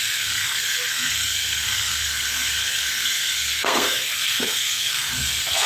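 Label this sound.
water pump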